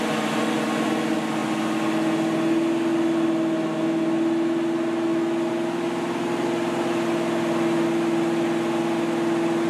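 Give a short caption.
Freshly rebuilt small-block Chevy V8 with Holley Sniper fuel injection running just after its first start-up.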